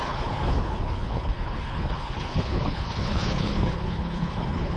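Riding noise from a scooter: wind rushing over a handlebar-mounted microphone, with the scooter's small engine and its tyres on the wet road beneath it.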